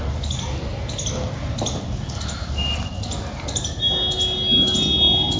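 Small birds chirping in short, quick calls that repeat every fraction of a second. From about four seconds in, a felt-tip marker squeaks steadily on a whiteboard for under two seconds.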